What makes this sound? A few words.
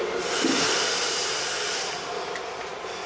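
hiss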